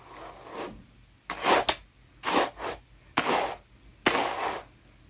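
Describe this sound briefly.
Wooden hand carders with wire teeth brushed across Jacob wool.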